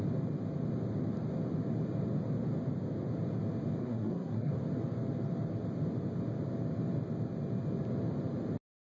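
Steady rumbling cabin noise of an airliner's jet engines and rushing air during the climb after takeoff, heard from a window seat over the wing, with a faint steady whine. It cuts off suddenly near the end.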